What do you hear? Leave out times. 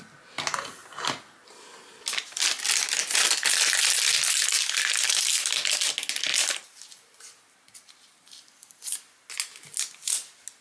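A glass preserving jar closed by hand: its metal screw lid clicks and rattles as it is put on and twisted shut.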